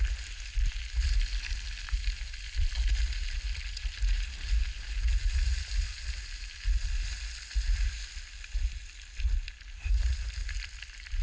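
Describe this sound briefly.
Wind buffeting the microphone in irregular low gusts over a steady hiss.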